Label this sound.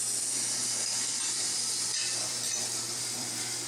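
hiss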